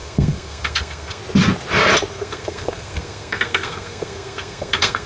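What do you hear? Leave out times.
Light metal clicks and taps of a spanner on a bolt and small steel brackets being handled on a gearbox casing, in irregular little clusters.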